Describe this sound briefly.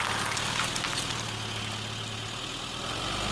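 Classic Rover Mini's A-series four-cylinder engine running as the car drives, its note rising and falling several times as it is revved and eased off.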